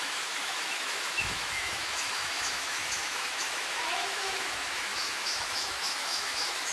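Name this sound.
voice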